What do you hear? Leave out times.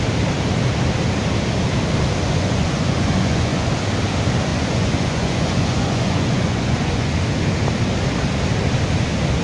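Waterfall's falling water, a steady, unchanging rush.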